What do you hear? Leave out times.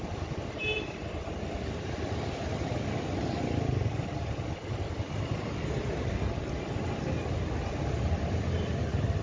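Motorcycle running on the road with a steady low engine and wind rumble.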